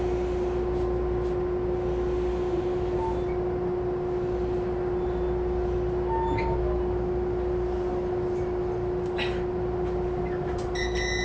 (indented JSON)
{
  "title": "Luzhu, Kaohsiung - inside the Trains",
  "date": "2012-03-29 15:00:00",
  "description": "from LuzhuStation toGangshan Station, Trains traveling, Train crossing, Train broadcast message, Sony ECM-MS907, Sony Hi-MD MZ-RH1",
  "latitude": "22.83",
  "longitude": "120.28",
  "altitude": "7",
  "timezone": "Asia/Taipei"
}